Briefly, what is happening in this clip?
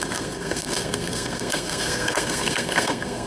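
Small scattered clicks and rustles as gloved fingers push a charging plug and its wires back into the plastic hull of an RC model tank.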